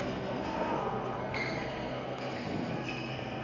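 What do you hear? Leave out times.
Badminton rackets striking a shuttlecock with sharp cracks.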